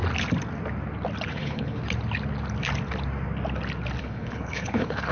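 Inflatable sea kayak being paddled on a river: paddle strokes splashing and dripping over a steady low rumble, with a few sharp knocks, the loudest about half a second in.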